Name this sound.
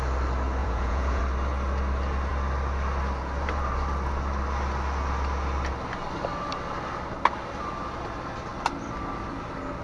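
truck engine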